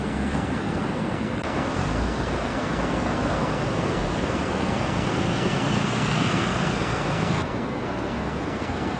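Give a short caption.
Road traffic going by.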